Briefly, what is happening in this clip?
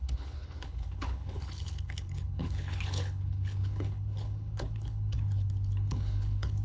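Hands kneading, stretching and pressing glossy clear slime mixed with small beads, giving many irregular sticky clicks and crackling pops.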